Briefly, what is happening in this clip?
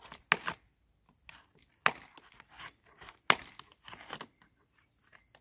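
Scissors snipping down the side of a plastic plant pot, each cut giving a sharp crack of the plastic.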